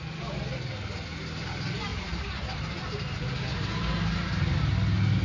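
A low, steady rumble that grows louder toward the end, with faint voices in the background.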